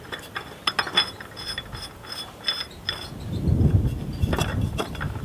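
Scattered light metal clicks and clinks, each with a brief ring, as the 1946 Farmall M's steel oil filter canister is turned and seated by hand against its gasket; a low rumble of handling comes in around three and a half seconds in.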